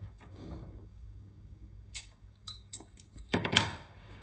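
Small metal parts and a wrench being handled on a work surface: a few light clicks and clinks with a brief metallic ring from about two seconds in, then a couple of louder knocks and rubs near the end.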